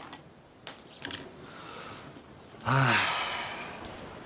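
A man heaves a long, loud sigh about two and a half seconds in, slightly falling in pitch and trailing off over about a second. A few faint clicks come before it.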